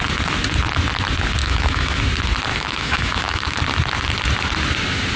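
Light rain falling, heard as many small, irregular raindrop ticks over a soft hiss.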